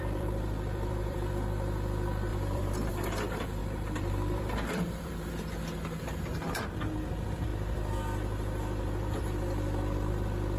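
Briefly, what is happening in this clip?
JCB 3DX backhoe loader's four-cylinder diesel engine running steadily under hydraulic load while the backhoe arm digs and lifts soil. A handful of sharp clanks from the bucket and arm linkage.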